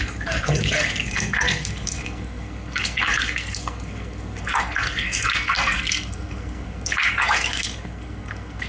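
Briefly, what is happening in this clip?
Water splashing in a plastic basin as hands scoop and pour it over a bathing baby monkey.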